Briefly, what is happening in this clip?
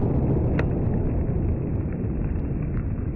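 Aftermath of a 650-gram XXL Dum Bum ground salute detonating.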